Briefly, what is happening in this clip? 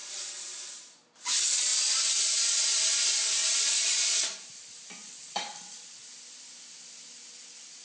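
Handheld plasma cutter cutting through thick-walled rectangular steel tubing.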